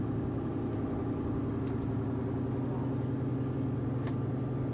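A loud, steady engine-like drone with a low hum, plus a couple of faint clicks.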